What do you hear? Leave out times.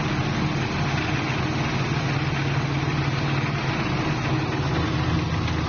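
A portable cement mixer's small engine running steadily at a constant speed.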